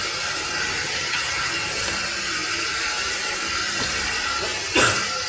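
Sliced onions sizzling steadily in hot oil in a kadai while a wooden spatula stirs them, freshly added and frying towards golden. One brief louder sound comes about four and a half seconds in.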